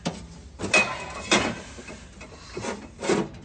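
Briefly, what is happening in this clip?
Advanced Adapters Atlas transfer case being wiggled and pushed onto the transmission's output-shaft splines: several sharp metal-on-metal clunks.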